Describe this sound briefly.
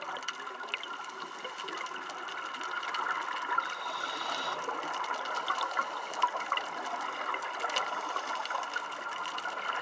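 Scuba regulator breathing heard underwater: short hissing inhalations and bubbling, gurgling exhalations.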